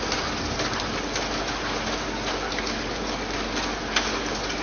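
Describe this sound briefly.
Steady light rain falling, with individual drops striking close by now and then.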